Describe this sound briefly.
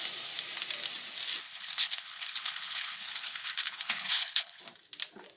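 Dark-roasting coffee beans sizzling and hissing in a hot aluminium pan as they are stirred with a spoon, with scattered clicks of the spoon and beans against the pan.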